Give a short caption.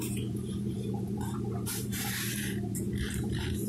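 Toddler eating from a plastic bowl with a plastic spoon: faint scattered clicks and soft mouth sounds over a steady low hum.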